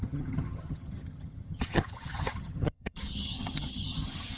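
Water splashing with knocks and handling noise for about three seconds, as a small bass is let back into the lake from a boat. After a brief break, a steady high-pitched insect chorus buzzes.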